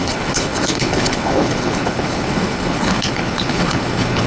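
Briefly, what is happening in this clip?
Thin gold foil from a chocolate-coin wrapper crinkling and crackling in scattered small clicks as fingers fold and bend it around a stem.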